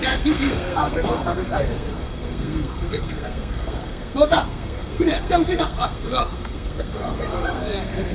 農村公園, Banqiao Dist., New Taipei City - play chess
Many people play chess, in the Park
New Taipei City, Taiwan